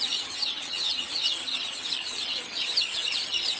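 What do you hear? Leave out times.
A brooder full of young joper chicks peeping nonstop, hundreds of short, high, falling peeps overlapping into a continuous chorus.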